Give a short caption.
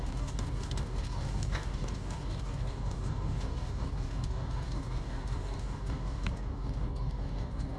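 Fishing boat's engine running steadily on deck, a loud, even drone, with a few scattered light clicks over it.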